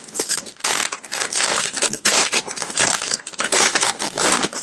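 Plastic wrapper crinkling as it is handled and opened, in quick irregular crackles.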